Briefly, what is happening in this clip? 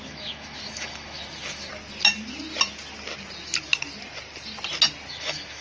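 Eating at close range.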